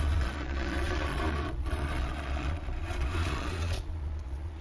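A pencil compass scratching and rubbing as it is drawn along plywood, tracing the edge of the transom's fiberglass, over a low steady rumble. The scratching dies away about four seconds in.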